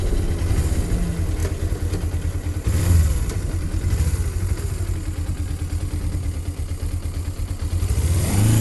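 Motorcycle engine running at road speed with wind rush, heard from inside the rider's helmet with the helmet vents open. Near the end the engine pitch rises and falls a few times.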